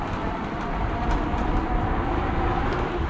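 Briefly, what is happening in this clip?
Himiway Zebra fat-tire electric bike riding over beach sand under throttle: wind buffeting the microphone and the fat tyres rolling on sand, with a faint steady whine from its rear hub motor.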